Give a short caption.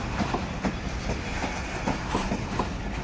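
ALCO diesel locomotive hauling a passenger express past at speed.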